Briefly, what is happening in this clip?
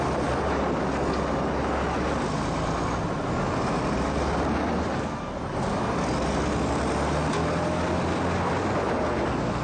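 Heavy diesel engines of a wheel loader and a stuck articulated rock truck running hard, their pitch and load shifting as the loader pulls on a chain to drag the truck out of the soft ground.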